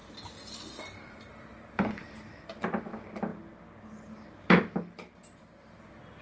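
Metal cookware clanking: a few separate knocks of pots and utensils, the loudest about two-thirds of the way in, after a brief hiss near the start.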